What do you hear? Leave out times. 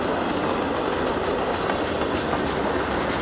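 Freight cars of a long mixed freight train rolling past at close range: a steady rumble with the clickety-clack of wheels over the rails.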